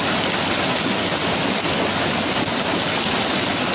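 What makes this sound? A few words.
fountain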